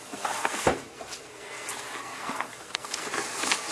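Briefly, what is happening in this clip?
Soft, irregular rustling and crinkling of a paper bag as an African grey parrot moves about inside it.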